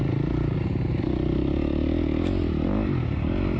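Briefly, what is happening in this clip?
Off-road dirt bike engine running continuously while the bike is ridden along the trail, its pitch rising and falling again and again as the throttle is opened and closed.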